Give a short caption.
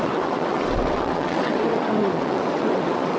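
Shallow river riffle: a steady rush of water running fast over and around rocks.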